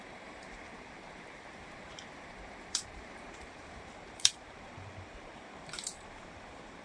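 Three sharp snaps of twigs and branches being broken by hand, about a second and a half apart, the middle one loudest, over the steady rush of a river.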